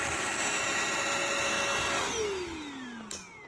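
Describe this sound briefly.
Bissell CrossWave Pet Premier wet-dry vacuum running steadily with a high motor whine as it cleans a hardwood floor.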